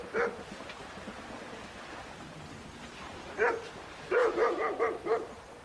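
A dog barking: two short barks at the start, one more midway, then a quick run of about five.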